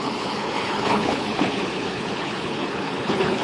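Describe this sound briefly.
Street traffic.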